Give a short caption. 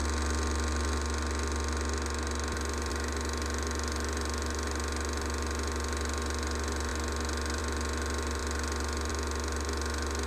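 16mm cine projector running, a steady unchanging mechanical whirr with a strong low hum under it.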